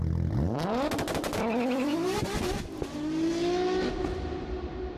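Car engine idling briefly, then accelerating hard with rising revs through two gear changes, with sharp cracks and pops along the way, settling into a held note that fades near the end.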